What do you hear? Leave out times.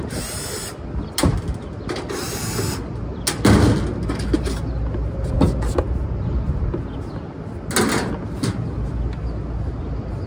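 Cordless drill/driver whirring in short bursts as it backs out the sheet-metal screws of a rooftop AC unit's access panel.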